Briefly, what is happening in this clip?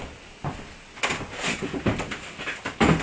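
Irregular rustling, clicks and knocks from handling a length of hook-up cable and tools at a workbench.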